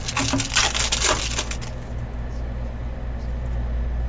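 A foil Panini Select trading-card pack being torn open and its wrapper crinkled: a quick run of crackling rips over about the first two seconds.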